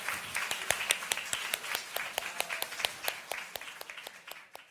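Audience applauding: many hands clapping, the claps thinning out and fading away near the end.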